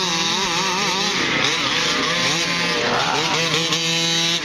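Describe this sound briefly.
Several 1/5-scale RC trucks' small two-stroke petrol engines buzzing as they race, their pitches rising and falling as they rev and back off through the corners.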